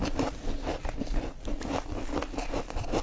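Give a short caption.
Packed freezer frost crunching as it is bitten off a clump and chewed: a dense, continuous run of many small crunches.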